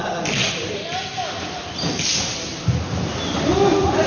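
A nylon play parachute swishing and rustling as it is shaken and lifted, in two short swishes, with a low thump a little before the end.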